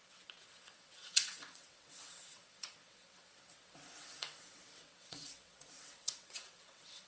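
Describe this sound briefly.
A sheet of blue origami paper being folded and creased by hand: irregular soft crinkles, rustles and sharp little clicks as the paper is flattened and pressed against a wooden table.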